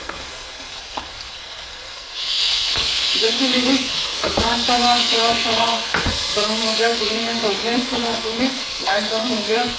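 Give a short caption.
Sliced onions frying in olive oil in a stainless steel pot, a steady sizzle with scattered clicks and scrapes of a wooden spoon stirring them against the metal.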